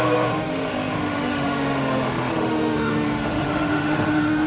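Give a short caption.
Dirt super late model race car's V8 engine heard from inside the cockpit. It is driven hard around the oval.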